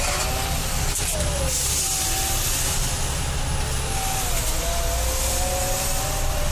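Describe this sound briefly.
Orion VII CNG transit bus engine running, a steady low rumble with a whine that rises and falls slowly in pitch.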